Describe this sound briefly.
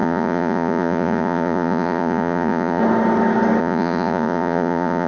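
A faint, steady electrical hum made of a few held tones, unchanging throughout.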